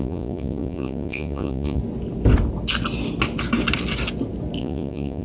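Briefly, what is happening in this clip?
Close-up chewing of crispy Popeyes fried chicken: scattered crunches and wet mouth clicks.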